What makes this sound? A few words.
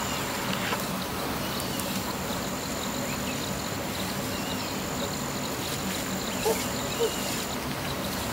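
insect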